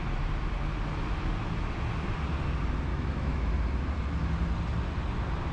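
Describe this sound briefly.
Steady road traffic noise: a constant low rumble with road hiss and no single event standing out.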